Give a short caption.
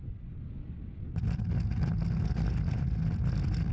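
Tracked Tor air-defence vehicle on the move.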